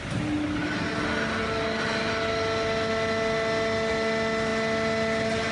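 Hydraulic semi-automatic horizontal paper baling machine running: a steady mechanical hum with a whine of several held tones, which builds up over the first second or so and then holds steady.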